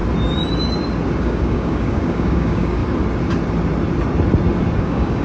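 Steady low rumble of a Long Island Rail Road M7 electric train standing at the platform, its equipment running. A brief rising squeal comes about half a second in, as the train settles from its stop.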